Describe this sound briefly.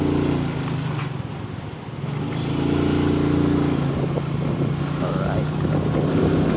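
Engine of a vehicle driving through city streets, running steadily under road and traffic noise.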